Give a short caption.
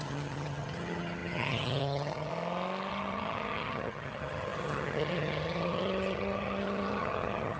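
Chevrolet Corvette Z06 V8 accelerating hard away through the gears.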